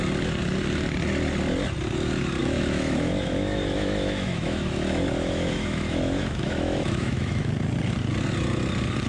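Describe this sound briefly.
Off-road dirt bike engine running steadily while being ridden along a trail, with occasional short knocks and rattles.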